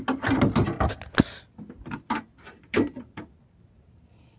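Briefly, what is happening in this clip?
Graphics card being worked into a PC's expansion slot and case.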